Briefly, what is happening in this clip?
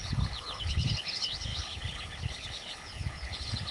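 Woodlark singing: short trilled phrases repeated again and again, high-pitched.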